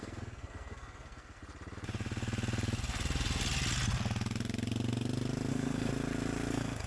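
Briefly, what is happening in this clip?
AJP PR7's single-cylinder engine running at low speed on a gravel track.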